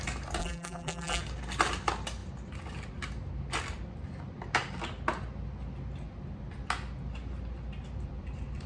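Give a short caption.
Fishing lures and hooks clicking and rattling against the plastic compartments of a cantilever tackle box as they are handled and rearranged: a run of irregular light clicks and taps with a few sharper knocks, over a steady low hum.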